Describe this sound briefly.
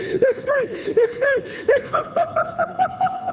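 A clown's high-pitched, squeaky giggling.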